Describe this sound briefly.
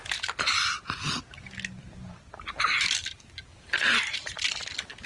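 A toddler's breathy, unvoiced laughter close to the phone's microphone, in several short bursts.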